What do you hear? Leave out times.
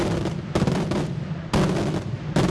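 Daytime aerial fireworks shells bursting overhead in a rapid series.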